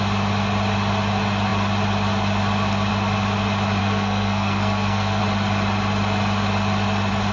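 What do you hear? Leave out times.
A steady low hum with a faint hiss, unchanging throughout.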